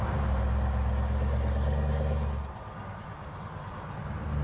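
Scania V8 diesel truck engine heard from inside the cab, running steadily under load; a little past halfway it falls away for about a second and a half, then comes back on strongly near the end.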